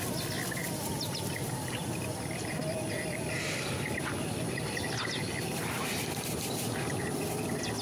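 Rural outdoor ambience: a steady background hiss with scattered short bird chirps, and one sharp click about two and a half seconds in.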